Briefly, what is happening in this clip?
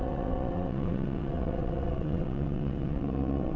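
Motorcycle engine running under way, its pitch climbing slowly and stepping down several times as the rider shifts up through the gears, over a steady low rumble of wind and road noise.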